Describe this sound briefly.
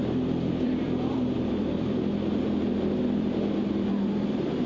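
Vertical wind tunnel's fans running, a loud, steady rush of air through the flight chamber.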